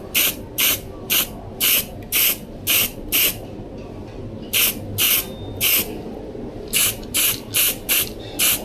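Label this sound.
spray paint can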